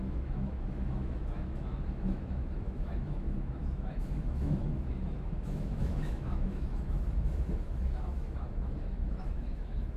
cologne, ebertplatz, ubahnstsation, fahrt zum hbf
soundmap: köln/ nrw
U Bahnfahrt Linie 18 abends, nächste Haltestelle Dom/ HBF
project: social ambiences/ listen to the people - in & outdoor nearfield recordings
2 June